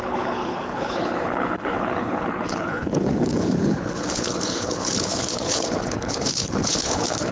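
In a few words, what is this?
siren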